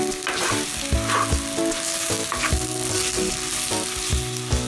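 Baby jackfruit cutlet mixture sizzling as it fries in oil in a clay pot, stirred with a wooden spoon that scrapes and knocks against the pot several times.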